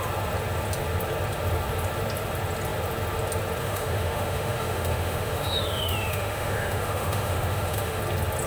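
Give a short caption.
Garlic frying gently in a little oil in a frying pan: a steady soft sizzle with many tiny pops, over a low steady hum.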